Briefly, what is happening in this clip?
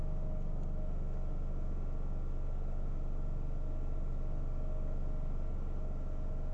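ACHI IR6500 infrared BGA rework station running while it heats the board to solder-melting temperature: a loud, steady hum with a constant faint whine.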